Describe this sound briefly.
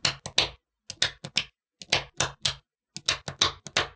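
Small magnetic balls clicking and snapping together in quick clusters of sharp clicks, with short silent gaps between them.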